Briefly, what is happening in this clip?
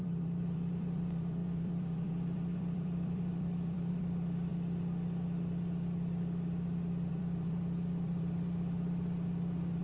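De Havilland Beaver's nine-cylinder Pratt & Whitney R-985 radial engine and propeller in cruise flight, heard inside the cabin as a loud, steady drone with a strong low hum.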